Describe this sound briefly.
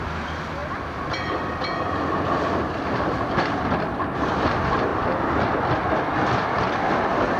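An old Amsterdam articulated tram rolling past close by, its wheels clattering over the rail joints and points of a street junction.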